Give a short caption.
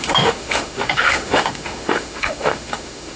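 Close-miked chewing of mustard-leaf kimchi (gat kimchi).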